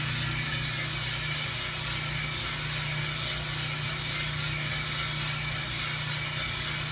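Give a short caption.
US Roaster Corp 3-kilo drum coffee roaster running early in a roast with a charge of beans tumbling in the drum. Its drum motor, fan and gas burner make a steady low hum under an even rushing hiss.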